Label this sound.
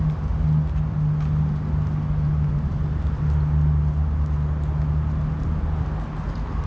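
motor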